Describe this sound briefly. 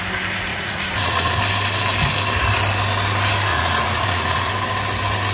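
Chicken, cabbage and rice cakes sizzling in a hot sauce-coated pan as they are stirred and turned with a spatula.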